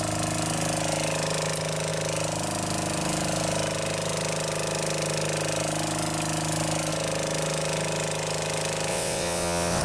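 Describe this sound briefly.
Fishing boat's engine running steadily.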